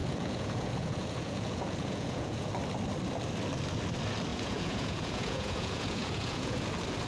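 Hail and heavy rain falling: a steady hiss of rain and water pouring off a roof, with scattered sharp ticks of hailstones striking.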